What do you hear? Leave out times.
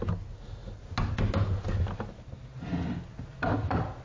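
Irregular clicks, knocks and scraping of hard parts being handled and fitted together.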